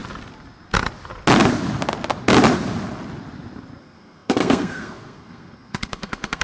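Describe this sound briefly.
Fireworks display of low-level fans of gold comets and fountains being fired.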